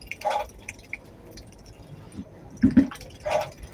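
Muscovy duck dabbling its bill through a tub of water and chopped collard greens: a few faint, short wet slurps and splashes.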